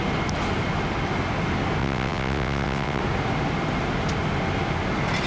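Steady cabin noise of a Boeing 777-300ER at cruise altitude: an even rush of airflow and engine noise that does not change.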